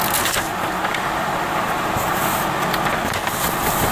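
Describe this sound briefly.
Sheet of paper being handled and folded: scattered short rustles, crackles and taps over a steady background hiss.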